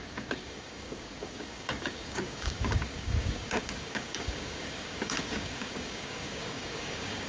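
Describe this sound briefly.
Metal clicks and clinks from a tool and loose clutch parts being handled while a brushcutter's clutch is taken apart.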